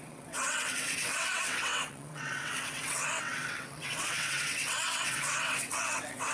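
Eurasian magpie giving harsh, rasping chatter calls in a rapid series of short bursts, with a pause about halfway through.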